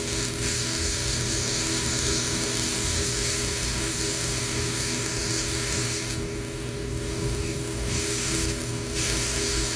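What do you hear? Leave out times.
Luminess Air airbrush makeup system spraying eyeshadow: the compressor hums steadily while the airbrush gives a soft hiss.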